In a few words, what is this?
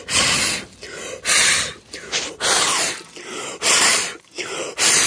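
blowing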